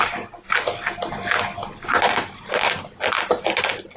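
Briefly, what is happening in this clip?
Close-up crunching and chewing of hard, crumbly white chalk sticks in the mouth.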